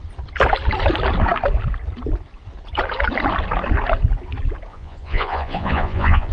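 Canoe paddle strokes in lake water, three strokes about every two and a half seconds, each a short swish and splash of the blade pulling through.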